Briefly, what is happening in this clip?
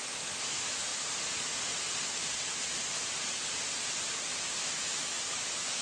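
Waterfall cascading over boulders: a loud, steady rush of falling water.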